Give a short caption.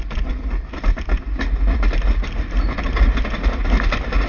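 Skeleton sled's steel runners sliding fast over a bobsled track's ice, heard through a camera mounted on the sled: a continuous rushing scrape with heavy wind and vibration rumble, broken by many sharp knocks as the sled jolts through the curves.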